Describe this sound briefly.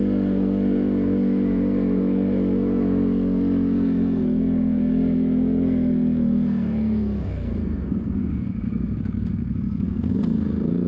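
ATV engine running at steady high revs.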